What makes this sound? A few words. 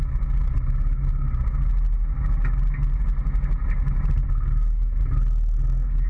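ATV engine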